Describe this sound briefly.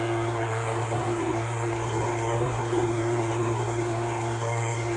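Rice combine harvester on crawler tracks running: a steady diesel engine drone with machinery hum as it drives slowly.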